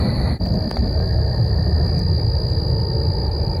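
Crickets trilling steadily at one high pitch on a warm night, over a low rumble of handling noise, with a single click about half a second in.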